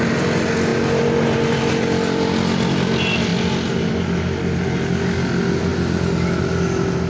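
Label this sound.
tractor engine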